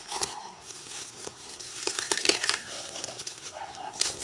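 Clear plastic wrapping and packing tape on a cardboard parcel crinkling and rustling as hands pull at them, in irregular bursts, loudest near the end.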